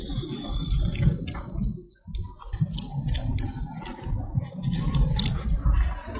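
Baby macaque chewing and biting fruit close to the microphone: irregular sharp clicks and smacks over a low rumble.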